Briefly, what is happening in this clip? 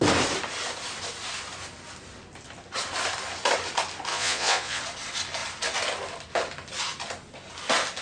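Cardboard and polystyrene foam packaging being handled while a boxed set of glass containers is unpacked: irregular scraping, rubbing and rustling as a box slides out of a carton, tape is cut with scissors and the box is opened.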